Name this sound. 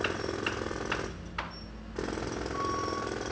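jackhammer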